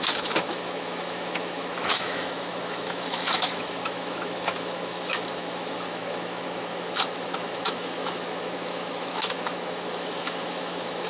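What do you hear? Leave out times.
Screwdriver turning and clinking on screws in the plastic and metal chassis of an HP DeskJet D1660 inkjet printer.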